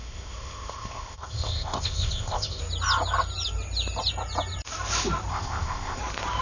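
Native chickens clucking, with chicks peeping in quick high calls, from about a second in to the middle; then a short soft rush of noise as rice bran is poured from a sack onto the ground.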